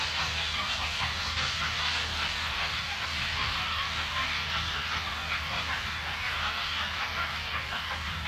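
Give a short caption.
Two steam locomotives of the 2-8-0 Consolidation type working a train away into the distance.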